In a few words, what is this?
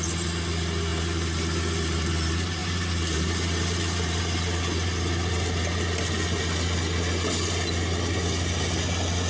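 diesel engine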